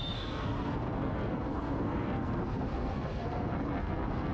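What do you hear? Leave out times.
Steady engine and road noise of a moving bus, with wind rushing across the microphone.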